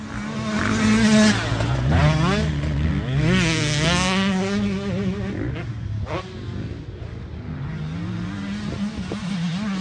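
Husqvarna TC 125 two-stroke motocross bike revving hard on the track, its pitch climbing and dropping as the throttle is worked and gears change, then holding a steadier note in the second half.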